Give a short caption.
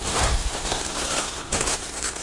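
Plastic mailer bag crinkling and rustling in uneven surges as it is turned over and squeezed in the hands.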